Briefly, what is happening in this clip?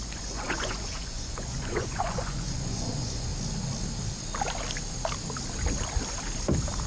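Canoe paddling.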